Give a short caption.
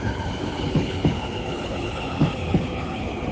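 Île-de-France Transilien electric commuter trains.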